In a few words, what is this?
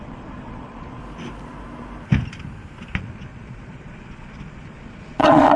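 APC engine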